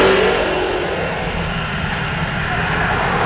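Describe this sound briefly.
Cars passing close by on the road one after another, each swelling and fading away.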